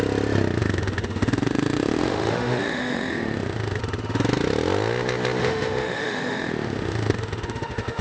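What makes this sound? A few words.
motorcycle engine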